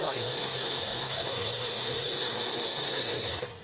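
Small electric air compressor running steadily with a constant hum, pressurising a diaphragm pressure gauge. It is switched off and stops abruptly near the end.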